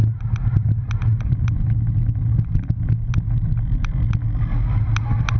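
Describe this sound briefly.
Wind rumbling over an onboard camera's microphone as a cyclocross bike is ridden over bumpy grass, with the bike and camera mount rattling in many sharp clicks throughout.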